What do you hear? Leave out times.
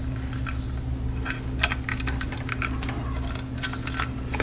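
Light metallic clicks and taps of brass air fittings and a hose clamp being handled and fitted onto an air regulator, scattered irregularly, over a steady low hum.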